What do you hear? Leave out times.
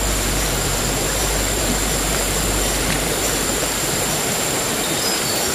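Steady high-pitched insect chirring in the background.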